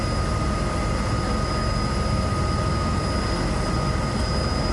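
De Havilland Beaver floatplane's engine and propeller running steadily while the plane taxis on the water, heard from inside the cabin: a constant low rumble with a couple of thin steady tones above it.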